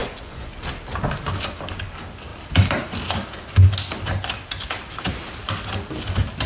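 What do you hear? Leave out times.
Irregular soft clicks and taps with some rubbing, from an LG front-loader's rubber door seal being pressed by gloved hands onto the lip of the machine's front cover. The louder taps come a few times, far apart.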